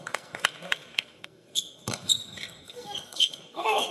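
Sharp clicks of a celluloid-type table tennis ball striking the table and paddles, with one louder click about two seconds in. Between about two and three and a half seconds, several short high squeaks of shoes on the court floor.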